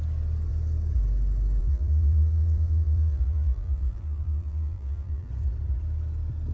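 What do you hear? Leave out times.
Deep bass from a car audio system's subwoofers played loud.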